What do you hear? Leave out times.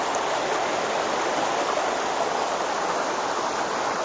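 Shallow river water running steadily over rocks, an even rushing sound. A few brief knocks and rustles come through.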